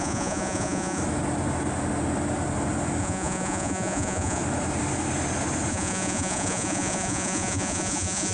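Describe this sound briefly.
Kominato Railway KiHa 200 diesel railcar idling at a standstill, a steady low engine hum.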